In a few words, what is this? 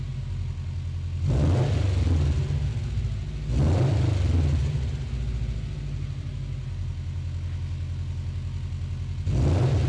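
car exhaust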